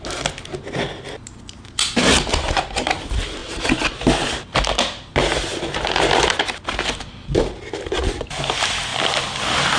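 A cardboard box being unpacked: a knife slitting the packing tape, then flaps pulled open and paper wrapping and plastic packaging rustling and crinkling, with a few sharp knocks against the table.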